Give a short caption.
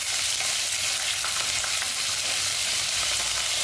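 Yardlong beans, potato and spiny gourd pieces sizzling in hot oil in a wok: a steady, loud frying hiss, with a spatula stirring the vegetables.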